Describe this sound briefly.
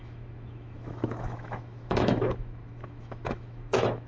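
A string of sharp knocks and clacks, about a dozen at uneven spacing.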